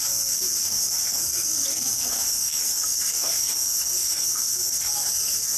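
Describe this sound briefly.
A cat eating from a ceramic bowl, with faint irregular chewing clicks, over a steady high-pitched buzzing background.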